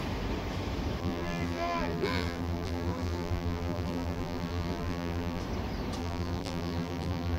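Steady low outdoor rumble of distant city traffic and wind, with a short voice heard about one and a half seconds in.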